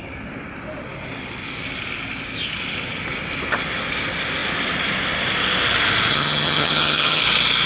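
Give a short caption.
A road vehicle approaching and passing close by.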